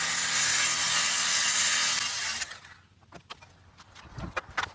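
Electric circular saw cutting through a wrapped bass drum shell, a steady hiss that dies away about halfway through as the saw stops. A few light clicks and knocks follow.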